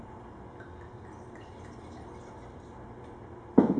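White wine being poured into a wine glass, a faint, steady trickle, followed near the end by one sharp knock on the wooden counter.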